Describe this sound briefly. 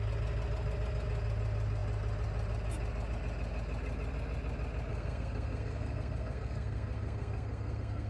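Steady low mechanical drone, engine-like, running unchanged throughout, with a couple of faint sharp clicks from the brake pad being worked into its caliper bracket.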